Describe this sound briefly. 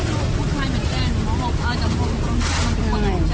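People talking faintly over a steady low rumble.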